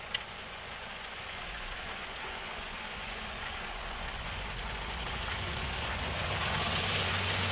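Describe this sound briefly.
Steady rain falling on a clear plastic bike umbrella canopy.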